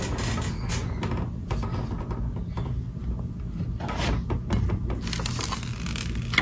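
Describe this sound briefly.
Plastic parts bag and packaging crinkling and rustling as the kit parts are handled.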